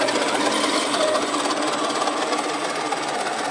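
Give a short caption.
Radio-controlled scale crawler trucks' electric motors and geartrains whining as they crawl over muddy ground, the pitch wavering up and down with the throttle.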